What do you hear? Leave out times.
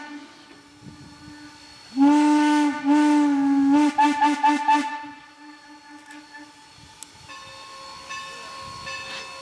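Steam locomotive chime whistle, the 12-inch hooter on ex-Norfolk & Western 4-8-0 No. 475, blowing a long blast.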